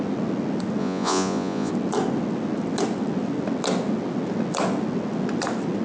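Slime being pressed with the fingertips, letting out six short, crisp pops at an even pace of about one a second as trapped air escapes.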